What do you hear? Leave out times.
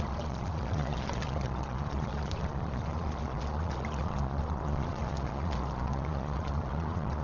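Steady running water, a constant low rush with faint scattered drips and small splashes.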